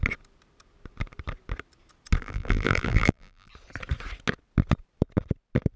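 Fingers rubbing and tapping on a small action camera right at its microphone: scratchy handling noise broken by sharp clicks, with a longer rubbing burst about two seconds in and a quick string of taps near the end.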